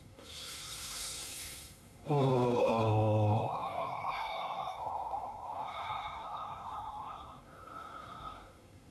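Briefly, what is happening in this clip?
A man breathing deeply and letting out three loud voiced sighs, each falling in pitch.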